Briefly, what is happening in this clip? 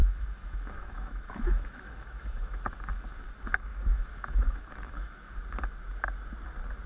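Rushing river water and low buffeting on a camera mounted at the bow of an inflatable raft, with scattered knocks and clicks.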